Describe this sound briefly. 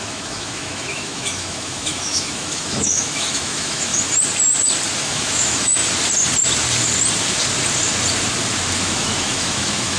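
A flock of common starlings, juveniles and adults, chattering in a tree.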